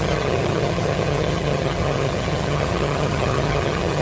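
Helicopter flying low overhead, its rotor and turbine running in a steady, loud rumble with a thin high-pitched whine above it.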